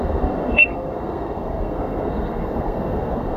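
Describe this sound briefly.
Steady hiss of rain falling on the water.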